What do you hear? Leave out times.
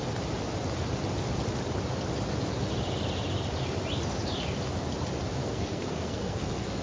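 Steady outdoor hiss of falling rain.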